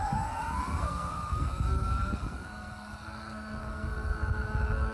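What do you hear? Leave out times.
A Dynam Tiger Moth RC biplane's brushless electric motor and propeller whining in flight.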